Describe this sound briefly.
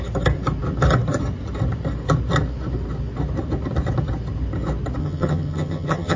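Handling noise from a red plastic MSA Ultima X replacement sensor being fitted and screwed by hand into its threaded stainless housing.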